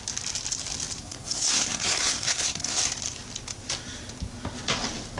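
Thin plastic packaging bag crinkling and rustling in uneven bursts as a coiled Ethernet cable is taken out of it, with a few light clicks.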